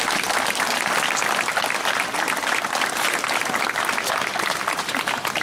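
A crowd applauding, many hands clapping densely and steadily.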